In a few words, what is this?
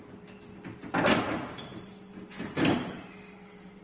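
fridge door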